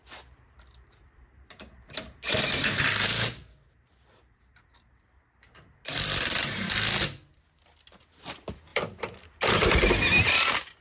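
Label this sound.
impact wrench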